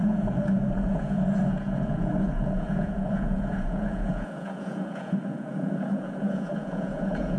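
Ice rink background sound: a loud, steady low hum, with a few faint clicks from play on the ice.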